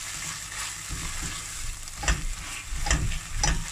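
Onion-tomato masala sizzling in hot oil and ghee in a stainless steel pressure cooker while a silicone spatula stirs it, with three sharper scraping strokes against the pan in the second half.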